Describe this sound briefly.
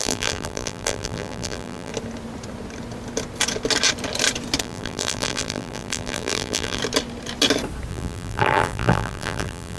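Scattered clicks, taps and scrapes of a Lenovo ThinkPad Z61t's display assembly being taken apart by hand: the plastic lid and the metal-framed LCD panel knocking and rubbing.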